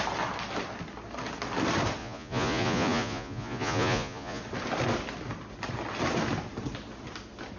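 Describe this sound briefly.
Large cardboard shipping box being opened and unpacked.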